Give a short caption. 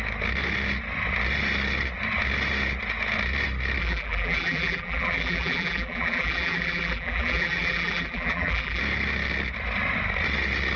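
Champ buggy's small kart engine running loud and steady at high revs, heard from a camera mounted on the kart as it drives laps.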